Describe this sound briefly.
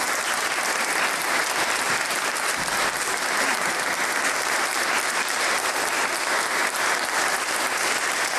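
A brief hush.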